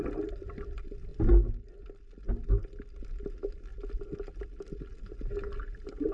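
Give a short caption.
Underwater sound heard through a camera's waterproof housing: muffled water noise with recurring bursts of bubbling gurgles and a few dull knocks.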